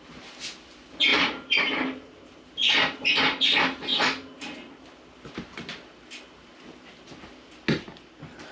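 A seasoning bottle shaken over steaks in a pan: two short shakes about a second in, then four quick shakes in a row around two and a half to four and a half seconds in, with a sharp click near the end.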